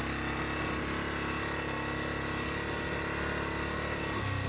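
ATV engine running steadily while the quad rides through tall grass; near the end its note drops lower and the low hum grows stronger.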